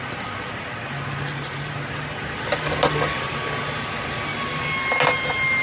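Small plywood strips and a plastic glue bottle handled on a metal workbench while wood glue is squeezed on: a few light, sharp clicks and knocks, the two loudest about two and a half and four and a half seconds in, over a faint steady hum.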